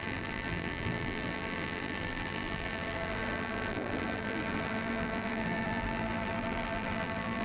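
Automatic hydraulic paper baler running: its motor and hydraulic pump make a steady machine hum with a constant low tone over a broad hiss.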